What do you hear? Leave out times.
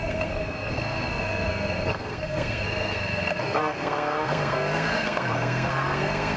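Motorcycle engine under way, picked up by a low onboard camera along with wind and road noise.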